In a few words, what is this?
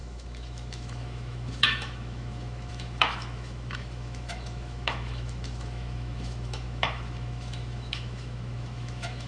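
knife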